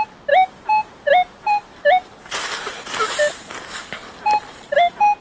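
Minelab Equinox metal detector giving repeated target beeps, about two and a half a second, alternating between a flat tone and a short rising tone as the coil is swept back and forth over buried metal. About halfway there is a second of rustling. The detectorist takes the signal for a bottle cap.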